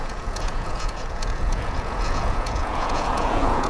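Wind buffeting the microphone of a camera on a moving road bike, ridden into a stiff headwind: a strong, uneven low rumble, with a hiss that swells over the last second and a half.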